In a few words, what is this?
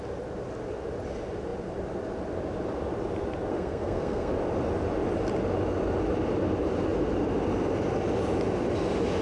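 subway train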